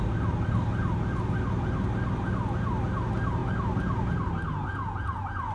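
Police car siren cycling in a fast, repeated falling yelp, about three sweeps a second, sounded as a warning to residents. A vehicle engine's low rumble runs underneath. The siren stops just before the end.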